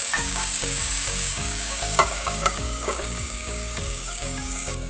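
Chicken, onion and tomato frying in oil in a karahi, a steady sizzle, with a couple of sharp knocks against the pan a little after two seconds in.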